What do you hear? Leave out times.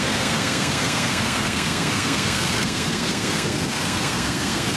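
Steady rush of water pouring through a concrete dam spillway, a loud even noise.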